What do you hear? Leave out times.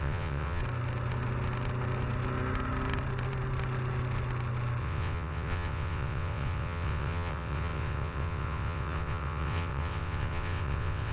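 Motorcycle engine running at a steady cruise, a constant low drone, mixed with rushing wind and road noise on a bike-mounted camera.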